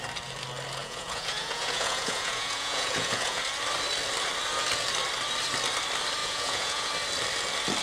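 Electric hand mixer running at medium speed, its twin beaters whirring through butter and sugar in a glass bowl to cream them. It runs steadily, a little louder from about one and a half seconds in, with a few short clicks from the beaters.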